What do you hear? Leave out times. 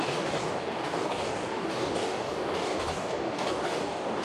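Container freight train hauled by an EH500 electric locomotive running across a steel girder bridge: a loud, steady rumble with rapid clickety-clack of wheels over the rail joints.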